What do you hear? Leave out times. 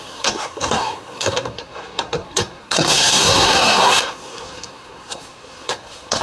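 Scattered knocks, clicks and clatter from handling the sheet-metal cabinet of an HVAC air handler during removal.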